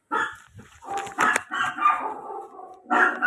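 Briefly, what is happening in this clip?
Dog barking and whining in a string of short calls, opening with a whine that falls in pitch.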